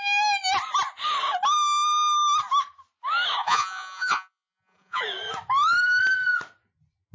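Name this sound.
laughter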